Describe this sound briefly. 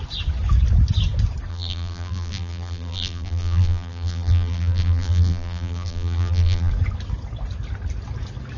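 Water trickling and dripping down the wet stones of a boulder fountain into its pool, a steady splashing wash.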